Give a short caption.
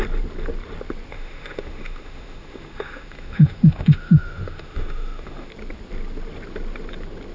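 Rough-sea wave surge heard underwater in the shallows.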